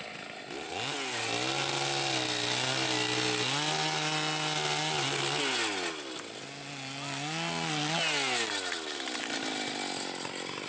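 Two-stroke chainsaw revved to full throttle and cutting through a small tree trunk, held high for several seconds, dipping about five and a half seconds in, then revving again before the engine drops back near the end.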